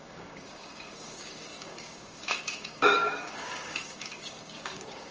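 Aluminium tripod legs and center column being handled and unfolded: a few sharp metallic clicks and clinks, the loudest about three seconds in, with a brief ring.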